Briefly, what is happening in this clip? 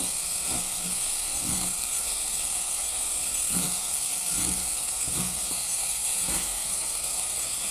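Kitchen knife chopping collard greens on a cutting board.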